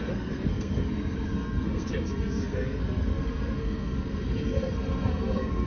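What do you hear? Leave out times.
Steady cabin noise inside an Airbus A350-1000 airliner taxiing.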